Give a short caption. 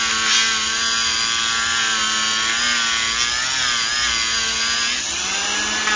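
Worx WX739 MakerX brushless rotary tool running at low speed, a felt polishing wheel buffing black tarnish off a metal ring.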